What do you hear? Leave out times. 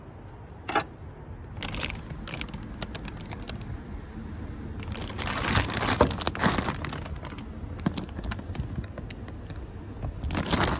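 Gloved hands working on coolant hoses and a hose clamp in a car's engine bay: scattered small clicks, taps and scrapes.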